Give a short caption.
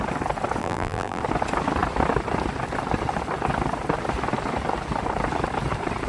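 Bicycle tyres rolling over a wet dirt forest track, a steady gritty crackle with rumble from the handlebar-mounted camera.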